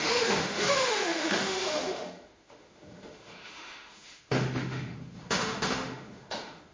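Corded electric drill driving a screw through the cabinet's back panel into the wall, its motor speed rising and falling with the trigger for about two and a half seconds. A second loud burst starts suddenly about four and a half seconds in and lasts about two seconds.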